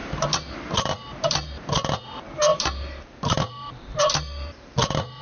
The flap of a parking meter is opened and then closed again.
flap, paking-meter, squeaking